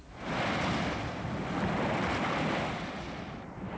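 Sea surf breaking over rocks onto a sandy beach: a wave crashes in about half a second in, then slowly washes back and fades.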